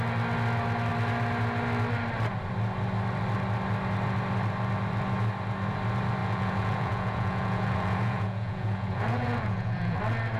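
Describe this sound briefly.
Race car's engine at high revs, heard from inside the cabin, running steadily under power.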